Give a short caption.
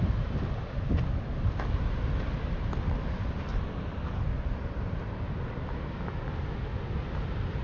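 Wind buffeting the microphone during a bicycle ride, a steady rumble.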